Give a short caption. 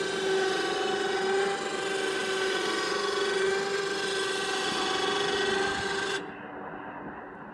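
Electric winch motor of a remote-controlled truck-bed crane running with a steady whine as it lowers a kayak.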